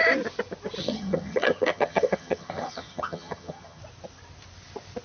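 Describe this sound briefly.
Backyard chickens clucking at intervals.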